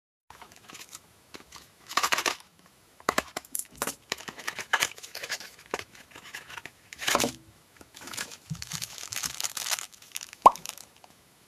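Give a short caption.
Toy blind-box packaging being opened by hand: a cardboard box torn open and a thin clear plastic bag crinkled and pulled apart.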